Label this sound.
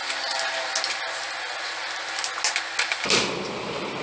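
batteries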